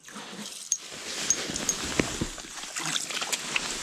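Wet slushing and trickling of meltwater and slush on flooded lake ice around an ice-fishing hole, with a few small clicks scattered through it.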